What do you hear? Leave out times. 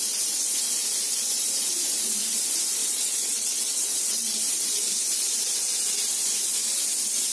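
Paneer tikka skewers sizzling in oil on a hot iron tawa over a gas burner: a steady high hiss.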